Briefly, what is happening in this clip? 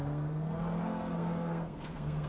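Peugeot 206 S16's four-cylinder engine heard from inside the cabin while driven hard on a track. The engine note holds, wavers, and drops suddenly at gear changes and lifts.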